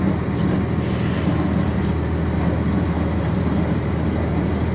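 A 1999 NovaBus RTS transit bus's Cummins ISC inline-six diesel engine running steadily at an even pitch, heard from inside the bus, with a faint high whine above it.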